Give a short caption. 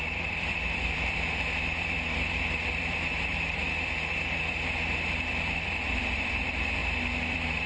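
Van's RV-7 light aircraft in cruise flight: its piston engine and propeller drone steadily, heard from outside under the wing with a constant rush of air. The drone's pitch shifts slightly a couple of times.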